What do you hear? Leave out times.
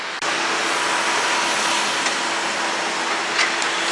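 Tipper truck's engine running steadily with a constant hum while its hydraulics raise the loaded dump body.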